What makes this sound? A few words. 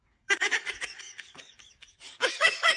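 laughter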